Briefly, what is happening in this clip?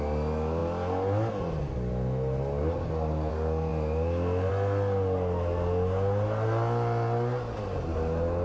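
Benelli 302S motorcycle's 300 cc parallel-twin engine under way, its pitch rising and falling over and over as the rider accelerates, changes gear and eases off the throttle.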